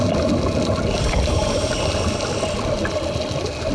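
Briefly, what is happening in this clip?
Underwater audio from a diver's camera.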